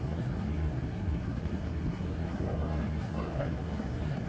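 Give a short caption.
Steady low rumble of an electric passenger train in motion, heard from inside the carriage.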